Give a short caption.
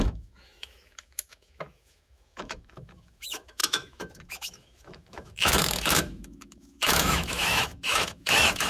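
Socket tool undoing the two 17 mm strut-to-knuckle bolts on a Nissan Micra K11's front suspension, and the bolts being pulled out: irregular bursts of metallic clunking and rattling, with clicks and tool clatter between them.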